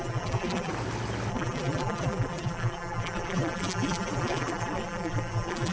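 A boat's engine droning steadily, over the wash of wind and waves.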